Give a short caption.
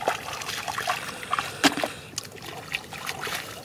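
Shallow muddy water splashing and trickling as bare feet wade and hands work through it, with irregular small splashes.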